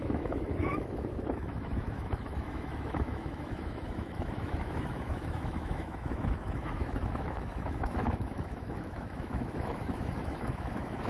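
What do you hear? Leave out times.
Motorcycle riding along a dirt road.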